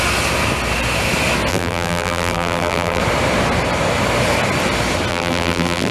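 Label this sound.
rail grinder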